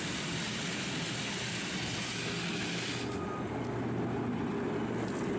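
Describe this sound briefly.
2006 John Deere 328 skid steer's 82 hp turbo diesel running at steady working revs as the loader drives and works.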